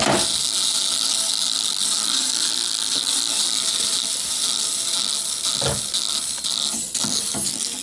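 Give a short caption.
A tiny cheap clear-cone speaker overdriven by an amplifier, giving out a harsh, buzzing, crackling distorted sound as it is being blown.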